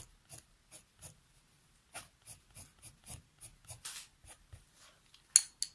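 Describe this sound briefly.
Faber-Castell Polychromos coloured pencil shading on paper.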